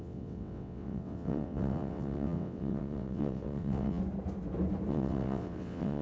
Recycle plastic blue trash bin pulling dragging edlarez vsnr
Recycle plastic big blue trash bin, pulling, dragging, edlarez vsnr
bin, dragging, garbage, pull, push, recycle, recycling, trash-bin, trashcan